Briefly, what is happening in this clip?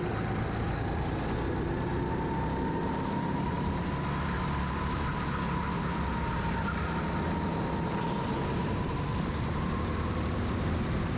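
Go-kart engine running hard throughout, its pitch rising and falling as the kart accelerates and slows through the turns, with wind and tyre noise over the kart-mounted camera.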